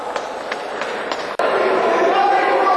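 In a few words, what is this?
shout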